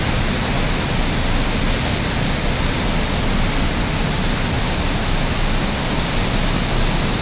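Forest ambience: a steady outdoor hiss, with a quick run of faint, high-pitched chirps from a small bird or insect about four and a half seconds in. Low wind rumble on the microphone near the end.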